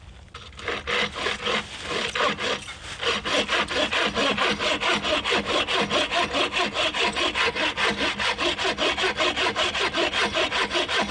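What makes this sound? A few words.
bow saw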